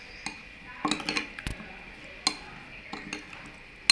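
Steel spoon clinking and scraping against a glass bowl while stirring spice powder into chopped fresh turmeric pickle: a few scattered light clinks, the sharpest pair near the end.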